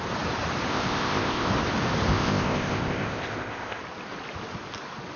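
A sea wave washing in on the rocks of the shore: a hiss that swells for about two seconds, then slowly dies away.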